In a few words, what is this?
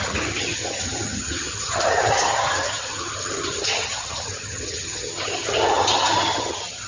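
water tap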